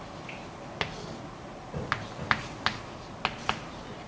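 Chalk tapping and clicking on a blackboard as someone writes: about eight sharp, irregularly spaced taps, faint against the room.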